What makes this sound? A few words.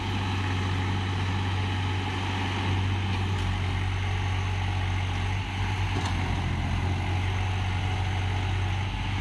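tractor engine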